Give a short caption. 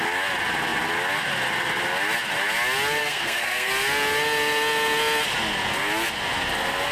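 Ski-Doo Mach Z snowmobile's hand-ported two-stroke engine running under way.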